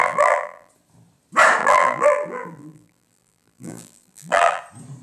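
Dog barking in loud, sharp barks at a cat: two at the start, a quick run of three about one and a half seconds in, and one more near the end. A low growl follows right after that last bark.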